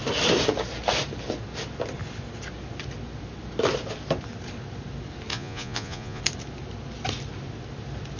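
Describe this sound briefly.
Topps Chrome trading cards and their packs being handled.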